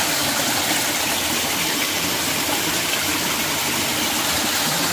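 Mountain valley stream flowing, a steady even rush of water.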